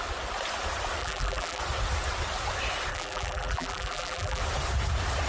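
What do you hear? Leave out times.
Shallow river running over stones, a steady rushing of water, with an uneven low rumble underneath.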